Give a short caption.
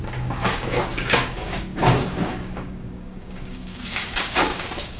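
Hands handling a 2016-17 Upper Deck Ice hockey card box and its packs: scattered clicks and rustles of cardboard and cards.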